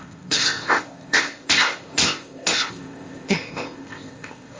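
A metal spatula clanking and scraping against an aluminium wok while stirring pork in sauce, in sharp strokes about twice a second, each with a brief metallic ring.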